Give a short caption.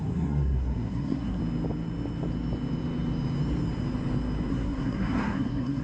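Turbocharged Mitsubishi car engine running under way, heard from inside the cabin.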